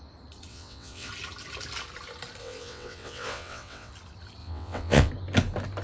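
Thick tomato-chipotle cooking sauce with onions poured from a slow cooker's crock into a blender jar, sloshing and gurgling. Near the end, a few sharp knocks as the full jar is set onto the blender base.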